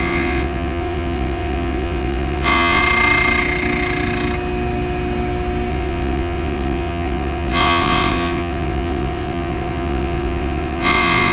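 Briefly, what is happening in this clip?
HPC code key-cutting machine running with a steady motor hum.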